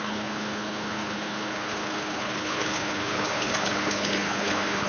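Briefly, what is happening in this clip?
Walk-behind push mower's small gasoline engine starting.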